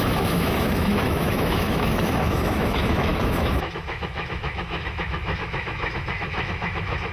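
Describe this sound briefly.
NGG11 narrow-gauge Garratt steam locomotive's train of wagons rolling close past, wheels clattering on the rails.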